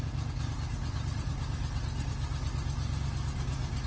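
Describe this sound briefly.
Gas V8 engine of a 1978 International Loadstar 1700 truck idling steadily.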